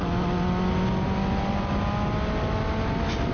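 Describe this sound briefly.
Reliant 750cc four-cylinder race engine of a Jeffrey Mk3b sports racer, heard from onboard on a hillclimb run.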